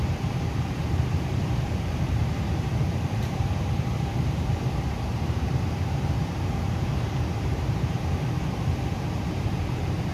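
Steady low rumbling background noise with a faint steady hum above it, unchanging throughout.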